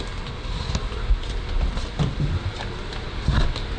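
Footsteps and handheld-camera handling noise: a low rumble with a few soft thuds, the strongest about a second in and again near the end.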